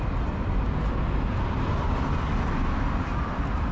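Road traffic noise: a steady low rumble with a car going by on the street alongside, swelling a little about halfway through.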